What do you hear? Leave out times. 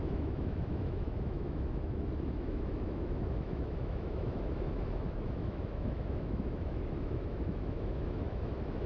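Steady road noise of a moving car: an even, low rumble of tyres and wind with no breaks.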